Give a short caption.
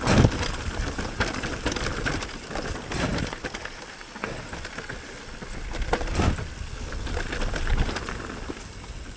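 Mountain bike riding down a rough, leaf-covered trail: a steady rumble of wind and tyre noise.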